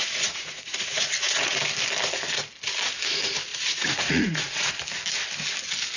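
Plastic bubble wrap crinkling and crackling in the hands as it is pulled off a hardback book, a dense run of sharp crinkles throughout.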